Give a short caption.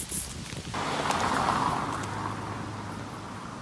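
A car passing on the street.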